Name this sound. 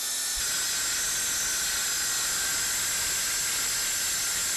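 circular saw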